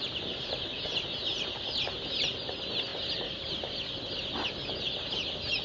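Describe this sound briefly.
A large flock of chicks peeping continuously: a dense chorus of short, high, downward-sliding cheeps.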